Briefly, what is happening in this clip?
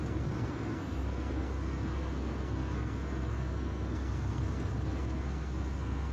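Car cabin noise while driving at road speed: a steady engine hum and tyre and road rumble.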